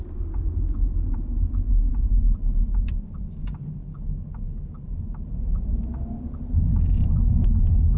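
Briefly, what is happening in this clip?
Low, steady rumble of road and drivetrain noise inside the cabin of a moving 2021 Audi A4 Avant.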